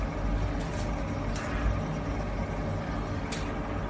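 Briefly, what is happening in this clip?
Suction pump of a hydrogen-oxygen facial machine running steadily, with short irregular hisses as the cleansing handpiece's tip sucks air against the skin.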